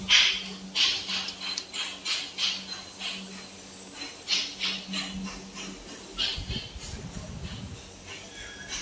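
Factory machine room sound: a steady low hum with irregular short clicks and clatter through the first part, and a brief low rumble about seven seconds in.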